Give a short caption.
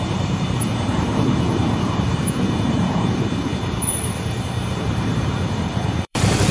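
Suzuki V-Strom 650's V-twin engine running at low speed through tight cone maneuvers, its note rising and falling with the throttle.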